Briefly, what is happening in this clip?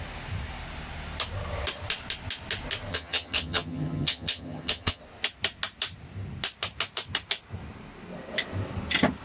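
Ratchet of a band-type piston ring compressor clicking as it is tightened around a piston, squeezing the rings.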